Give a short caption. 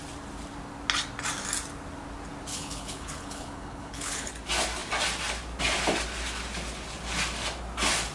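Napa cabbage leaves being handled in a wooden bowl while being salted.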